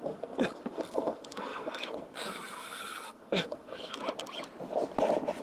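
Daiwa Saltiga spinning reel and rod worked under load while a big hooked fish is fought: irregular clicking and scraping, with a hissy stretch in the middle and two sharp knocks, one about half a second in and one near the end.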